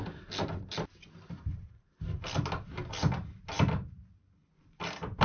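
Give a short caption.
Ratcheting wrench clicking in short quick runs as it tightens the bolt of a tie-down anchor in a pickup truck bed, in about three spells with brief pauses between.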